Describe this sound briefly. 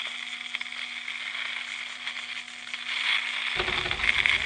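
Axial SCX10 RC crawler's electric motor and geartrain whining as the mud-terrain tires churn through snow.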